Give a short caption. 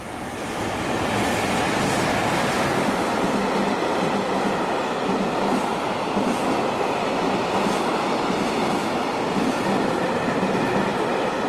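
Freight train hauled by a JR Freight EF210 electric locomotive passing through at speed, its wheels clattering over the rail joints in repeated clicks.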